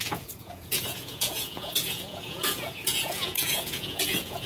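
A dozen or so sharp, irregular clicks and knocks.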